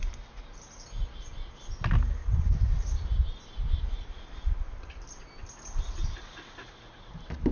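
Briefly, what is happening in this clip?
Small birds chirping on and off in short high calls over gusts of low rumbling noise, with a couple of sharp clicks.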